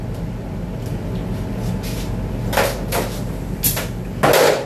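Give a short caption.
Steady low hum of workshop machinery under scattered light clicks and knocks of metal transmission parts and tools being handled.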